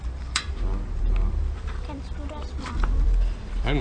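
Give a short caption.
Bicycle inner tube being tucked by hand into a tyre on the rim, close to the microphone.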